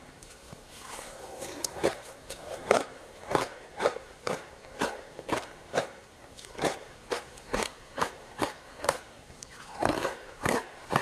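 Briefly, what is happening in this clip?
Close-miked crunching of a frozen block of shaved ice coated in matcha powder as it is bitten and chewed.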